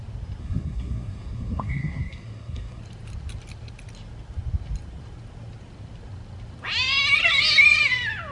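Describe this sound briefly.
Two cats squaring off for a fight.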